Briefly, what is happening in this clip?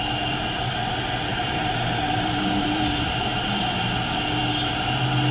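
CNC router spindle motor spinning up.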